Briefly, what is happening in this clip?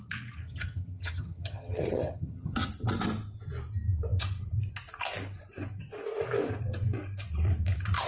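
Close-up sounds of a man eating rawon beef soup with rice: chewing and mouth smacks, with many short sharp clicks, and a low hum beneath.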